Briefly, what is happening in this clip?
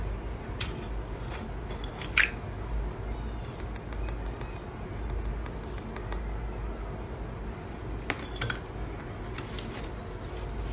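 Light clicks and taps from handling small craft tools: a few sharp clicks.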